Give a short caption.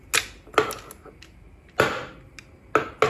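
Aluminium coffee capsules being handled and dropped into a glass jar, with cardboard capsule boxes being torn open: an irregular run of clicks, clinks and crinkles.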